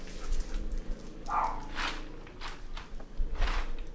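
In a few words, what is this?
ice cubes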